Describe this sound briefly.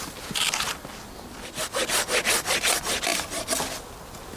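Silky Gomboy folding saw with a 24 cm blade cutting through a log with quick back-and-forth strokes. It comes in three runs.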